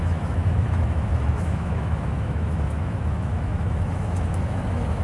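Steady outdoor city ambience: a low, even rumble of distant traffic and open-air hubbub, with a few faint ticks.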